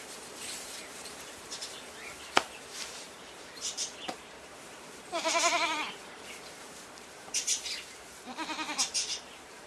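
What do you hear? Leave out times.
Goats bleating.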